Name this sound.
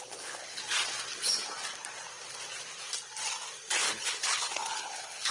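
insects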